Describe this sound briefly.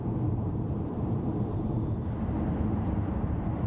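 Steady road noise inside a moving car at highway speed: a low, even rumble of engine and tyres.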